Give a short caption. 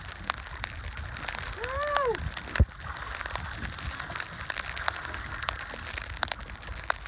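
Water splashing and crackling as a hooked sturgeon thrashes at the surface beside the boat, over a low rumble of wind on the microphone.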